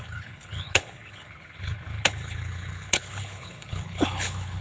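A long-bladed knife chopping through brush stems and branches: five sharp strikes about a second apart, over a steady low hum.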